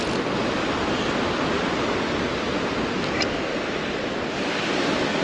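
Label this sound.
ocean surf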